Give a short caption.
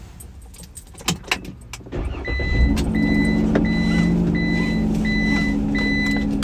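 A few clicks and key jangles.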